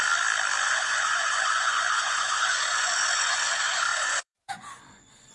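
A ghost's croaking death rattle: a steady, rapid clicking rasp from the throat, cut off suddenly about four seconds in. Only faint short gliding tones follow.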